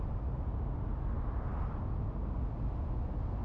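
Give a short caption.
Steady, mostly low-pitched running noise of a car driving: engine and tyre noise.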